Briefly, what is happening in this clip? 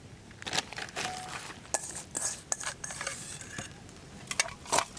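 Raw pork ribs being mixed by hand with spices and chili in a metal pot.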